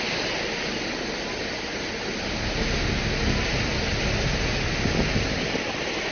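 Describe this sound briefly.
Ferry underway: the engine's low running noise mixed with water rushing along the hull, with wind on the microphone.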